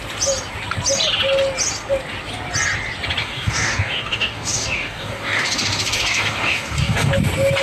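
Birds calling outdoors: a bird repeats a short call note again and again while smaller birds chirp, with a brief low rumble about seven seconds in.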